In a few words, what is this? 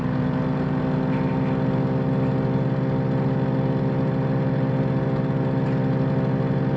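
wood chipper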